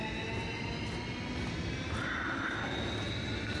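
Distant vehicle drone: steady background noise with several faint high whining tones that drift slowly in pitch, swelling a little past the middle.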